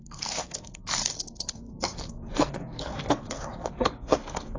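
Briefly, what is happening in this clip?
Bites and chewing of a crispy breaded cheese tonkatsu (fried pork cutlet).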